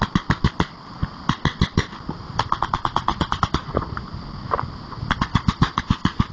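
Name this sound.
hammer and chisel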